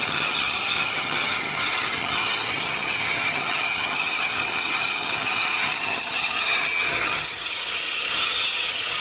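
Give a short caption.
Abrasive rail cutting saw grinding its cut-off wheel through a steel rail, a steady high-pitched whine over a gritty grinding noise.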